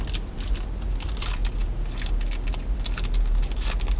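Foil wrapper of a trading-card pack crinkling and crackling as fingers pick at it and peel it open, in short irregular clicks and rustles over a steady low rumble.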